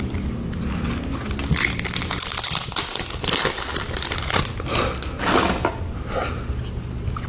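Foil wrapper of a trading-card pack being torn open and crinkled by hand; the crackling starts about two seconds in and dies away about six seconds in.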